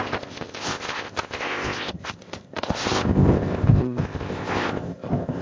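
Loud rustling and scraping handling noise in irregular bursts with short clicks, from a phone being moved and swung around by hand; it dies away near the end.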